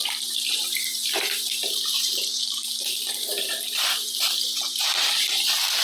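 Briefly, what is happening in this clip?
Breaded food deep-frying in a pot of hot oil.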